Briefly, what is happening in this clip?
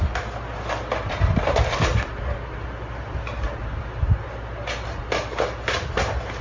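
Toyger cat clawing, biting and kicking a cardboard tube.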